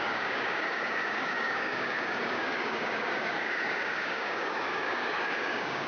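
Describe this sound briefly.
Freight train of tank wagons and car-carrier wagons running past close by at speed, a loud, steady rolling rumble and rattle of wheels on rail.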